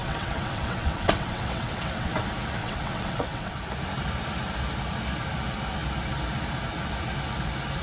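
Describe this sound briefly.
Sauce simmering in a frying pan on low heat, a steady low hiss and bubbling, with a few light clicks of a utensil against the pan or pot.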